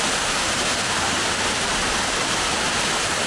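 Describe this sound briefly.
Waterfall rushing, a loud, steady wash of falling water.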